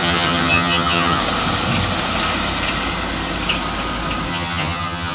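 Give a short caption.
Heavy diesel mining equipment running.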